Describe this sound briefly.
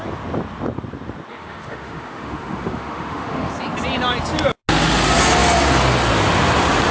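City-centre street traffic.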